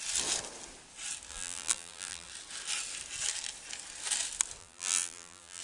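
Plastic bag on the end of a buggy whip crinkling and rustling in irregular bursts as it is rubbed over a horse's side and saddle, with a sharp click about one and a half seconds in. It is a noisemaker used to get the horse used to noise.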